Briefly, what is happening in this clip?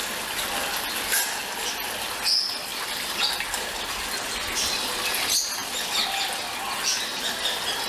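A steady rushing noise like running water.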